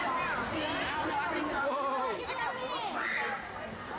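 Several young people talking over one another in lively chatter.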